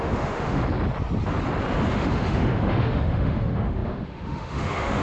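An electric KTM Freeride dirt bike ridden on a dirt track: wind buffets the action camera's microphone over rumble from the bike on the ground, with no engine note. The noise eases briefly about three and a half seconds in.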